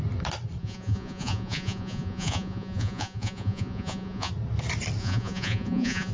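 Small craft scissors snipping through the paper backing of a sheet of adhesive rhinestones, cutting it into strips: a series of short, sharp snips, roughly one a second.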